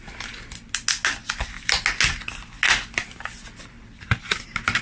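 Card and paper packaging of a craft die set handled and opened by hand: an irregular run of sharp rustles, scrapes and taps of card, the loudest about three seconds in.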